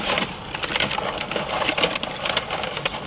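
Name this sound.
food wrapper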